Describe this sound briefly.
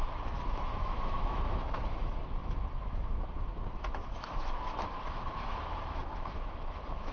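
Suzuki Jimny driving along a narrow mountain road: steady engine and road rumble with frequent clicks and knocks from the bumpy surface.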